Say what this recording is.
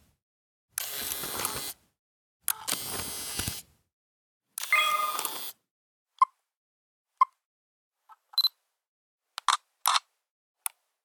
Sound effects > Objects / House appliances
Camera - Cheap Digicam (Lens, AF and Shutter)
A cheap Canon digicam turning on and off, autofocusing, zooming in and out and taking a photo. Recorded with a Zoom H2n, using only the mid microphone (single cardioid condenser)